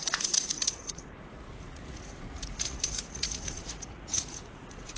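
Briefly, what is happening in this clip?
Small metallic clicks and jingles of fishing tackle as a hooked baby flounder on the line is lifted and dragged up onto granite dike rocks.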